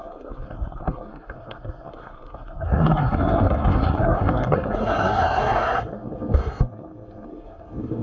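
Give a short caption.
Scuba diver breathing through a regulator underwater.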